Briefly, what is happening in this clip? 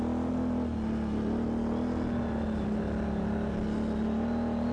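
Can-Am Outlander XMR 1000 ATV's V-twin engine running under throttle while riding.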